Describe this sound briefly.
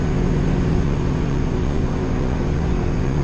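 Polaris Sportsman ATV engine running steadily while riding.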